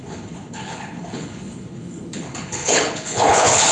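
The homemade mini tractor's small engine being cranked to start: a click about three seconds in, then a loud, brief burst of cranking near the end.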